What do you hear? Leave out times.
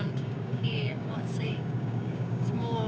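Steady low rumble of a car driving, its engine and tyres heard from inside the cabin.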